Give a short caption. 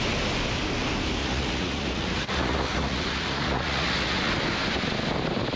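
Pacific Ocean surf breaking and washing around the legs in shallow water, a steady loud rush, with wind buffeting the action camera's microphone.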